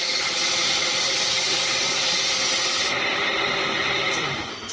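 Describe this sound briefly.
Wood lathe running while sandpaper is pressed by hand against the spinning wooden leg: a steady hiss of sanding over the motor's hum.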